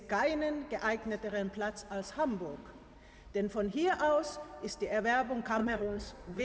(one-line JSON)
{"title": "Echos unter der Weltkuppel 03 Westfront", "date": "2009-11-01 14:09:00", "latitude": "53.56", "longitude": "9.99", "altitude": "14", "timezone": "Europe/Berlin"}